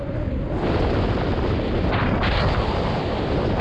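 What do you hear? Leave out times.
Wind buffeting the microphone of a GoPro Hero 7 Black action camera on a moving mountain bike: a loud, rushing noise that rises and falls, with a few brief dips.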